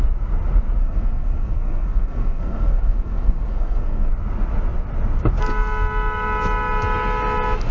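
Car horn held for about two seconds, two notes sounding together, over the steady rumble of road and engine noise inside a moving car.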